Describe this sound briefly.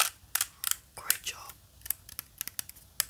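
A 3x3 Rubik's Cube being turned by hand, its plastic layers clicking and scraping in quick, irregular turns, with a few sharper clacks.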